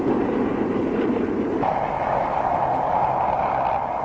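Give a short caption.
Steady drone of a formation of propeller biplanes' engines on an old film soundtrack.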